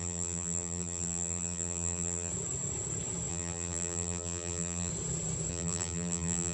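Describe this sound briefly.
Steady high-pitched insect drone over outdoor background noise.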